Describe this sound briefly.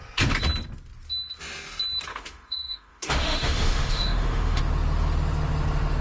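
Dashboard switch clicks and a short chime.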